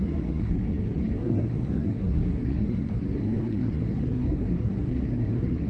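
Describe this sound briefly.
Steady, deep cabin roar inside an Airbus A320 airliner on approach: engine and airflow noise heard through the fuselage, even and unbroken.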